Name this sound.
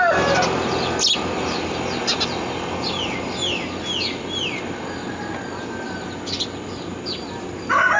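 rooster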